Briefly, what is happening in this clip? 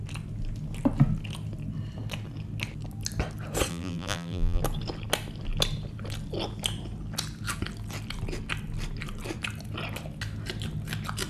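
Close-miked mouth sounds of eating: chewing and biting with many short wet clicks and occasional crunches, from a man eating a curry meal and raw salad by hand.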